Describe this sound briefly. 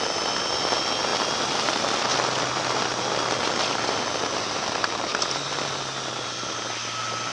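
Motorcycle riding at speed, heard from a leg-mounted action camera: loud, steady wind rush over the microphone, with the engine's whine faintly rising and falling underneath as the throttle changes through the bends.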